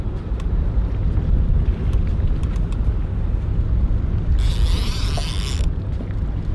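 Wind buffeting the microphone over the low rumble of a boat's outboard motors at sea. About four and a half seconds in, a high hiss lasts about a second and stops suddenly.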